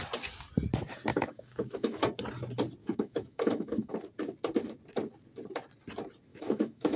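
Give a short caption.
Socket wrench working a bolt loose: a long run of irregular clicks and knocks.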